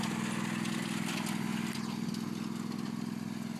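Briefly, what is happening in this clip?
Riding lawn mower's small engine running steadily as it drives across the yard.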